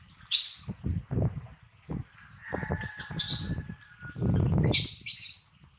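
Baby macaque crying in several short, high-pitched squeals, with low muffled noises between them.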